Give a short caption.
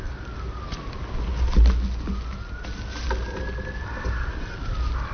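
A siren wailing: one tone climbs slowly.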